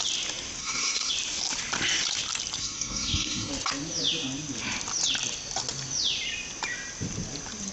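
Repeated high calls from an animal, each falling in pitch, coming every second or two, with two sharp clicks about three and a half and five and a half seconds in.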